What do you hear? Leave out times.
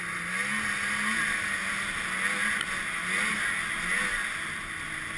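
Arctic Cat Sno Pro snowmobile's two-stroke engine under way, its pitch rising and falling again and again as the throttle is worked, over a steady rushing noise.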